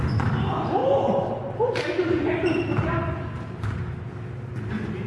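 Players' shouts and calls echoing in a gymnasium, with a few thuds of the soccer ball being kicked, the clearest about one and a half seconds in.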